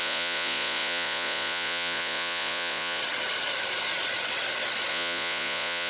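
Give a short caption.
Steady hiss of steam from the standing Reading & Northern 425, a 1928 Baldwin steam locomotive, even and unbroken with no exhaust chuffs.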